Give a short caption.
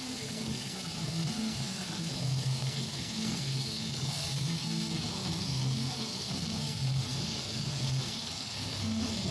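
Gujiya deep-frying in hot oil in a steel wok, giving a steady bubbling sizzle over a medium flame while the pastries are still pale, early in the frying.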